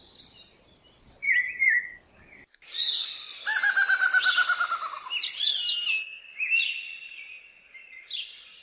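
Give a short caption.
Birds chirping and singing.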